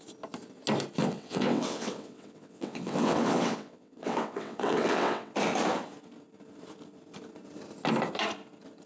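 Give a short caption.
Bursts of clinking and clattering from small metal screws and camera hardware being handled on a tabletop, coming in several short spells with pauses between them.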